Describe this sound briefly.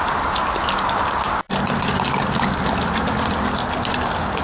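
European badgers feeding on a lawn: scattered small crunches and clicks of eating over a steady microphone hiss.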